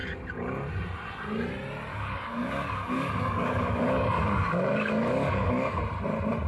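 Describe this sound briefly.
Two BMW cars drifting in circles.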